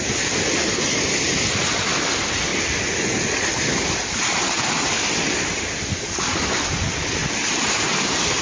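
Gentle sea waves washing in, rising and falling in slow surges every few seconds, with wind blowing on the microphone.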